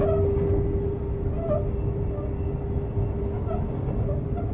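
Sotetsu 9000 series electric train with a Hitachi IGBT VVVF inverter running, heard from inside the car: a steady rumble of wheels on rail under a steady hum from the inverter and traction motors that slowly fades. The overall level drops a little about a second in.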